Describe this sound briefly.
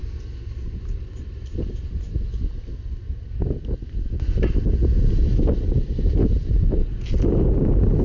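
Wind buffeting the microphone.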